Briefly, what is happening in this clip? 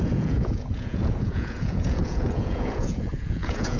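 Wind buffeting the microphone of a camera riding on a mountain bike at speed on a dirt trail, a loud rough rumble with the tyres rolling over packed dirt and small knocks from the bike over bumps.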